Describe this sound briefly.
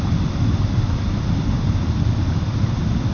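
Steady, low roar of a rushing river and waterfall pouring over rocks.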